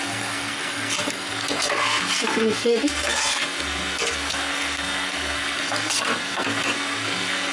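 A spatula stirring thick mutton curry in a pot that is sizzling on the heat, with a few louder scrapes of the utensil against the pot.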